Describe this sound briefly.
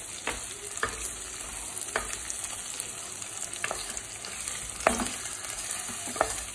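Sliced onions with crushed ginger and garlic sizzling in hot coconut oil in a clay pot while being sautéed. A wooden spatula stirs them, knocking and scraping against the pot now and then.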